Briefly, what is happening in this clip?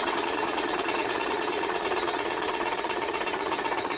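A few clicks.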